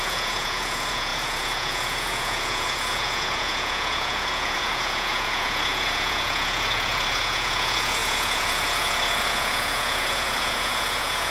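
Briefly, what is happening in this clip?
DAF XF105's Paccar MX 460 six-cylinder diesel engine idling steadily, heard from outside the truck.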